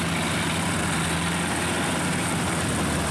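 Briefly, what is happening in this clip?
Diesel engine of a Kubota DC-70 rice combine harvester, with a small grain cart's engine, running loudly in a rice paddy.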